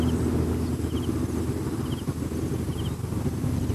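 A steady low rumble, with a short high chirping call repeating about once a second over it.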